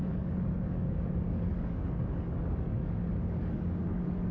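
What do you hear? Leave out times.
Motorcycle engine cruising at a steady pitch under wind and road noise.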